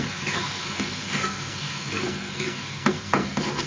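Tomato bhaji sizzling as it fries in a pan, stirred and scraped with a metal spatula. A few sharper scrapes of the spatula on the pan come near the end.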